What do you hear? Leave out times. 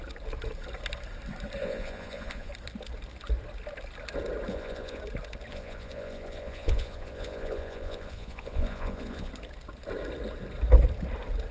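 Muffled underwater sound of water moving around swimming snorkellers, with irregular low thumps and knocks.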